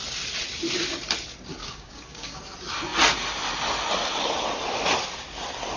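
Large clear plastic sheet crinkling and rustling as it is handled and pulled across the work, with sharp crackles, the loudest about three seconds in.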